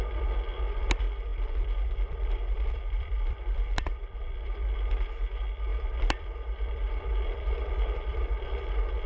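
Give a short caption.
Wind buffeting and road rumble picked up by a camera mounted on a road bike's handlebars while riding along a city street, a steady loud rush with a few sharp clicks from bumps in the ride.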